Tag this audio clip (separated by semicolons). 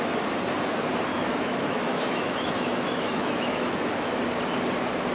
agriculture; country; countryside; dog; farmland; Italy; landscape; marche; meadowland; rural